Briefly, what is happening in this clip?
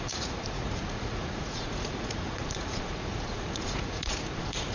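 Small plastic parts, wires and electrical tape being handled.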